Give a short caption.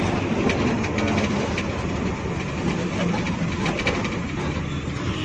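Inside the cabin of a 2000 Hino RG1J diesel bus under way: the engine runs with a steady drone and the body gives off scattered rattles and ticks.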